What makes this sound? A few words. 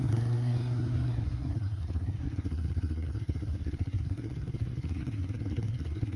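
ATV engine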